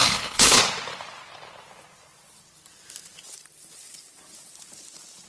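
Two shotgun shots in quick succession, a little over half a second apart, with the echo fading over about a second after the second shot.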